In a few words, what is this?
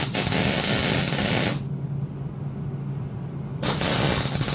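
welder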